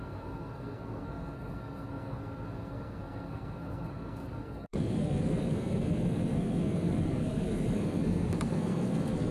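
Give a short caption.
Steady noise of an airliner's turbofan engines and rushing air, heard from inside the cabin.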